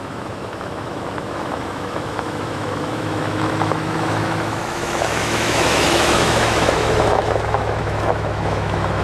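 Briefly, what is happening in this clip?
Pickup trucks and a Jeep driving past on a gravel road, engines running steadily under the crunch and rumble of tyres on gravel.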